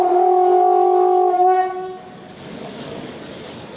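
Trombone holding one long, steady note that stops about two seconds in, leaving only faint sound.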